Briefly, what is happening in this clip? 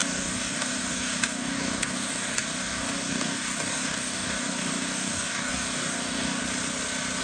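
A small engine on job-site equipment running steadily at one constant speed.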